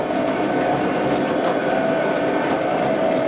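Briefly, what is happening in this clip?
Electric railcar of the metre-gauge Lauterbrunnen–Mürren mountain railway running along the track.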